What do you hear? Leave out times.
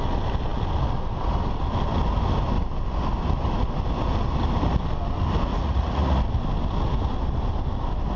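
BMW F10 5 Series sedan lapping a race circuit at speed, heard from inside the cabin: steady engine, tyre and wind noise with a heavy low rumble.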